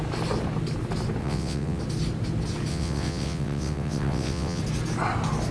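Marker pen writing on flip chart paper: a run of short scratching strokes as a line of words is written.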